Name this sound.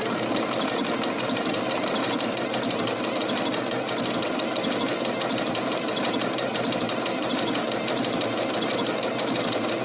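sewing machine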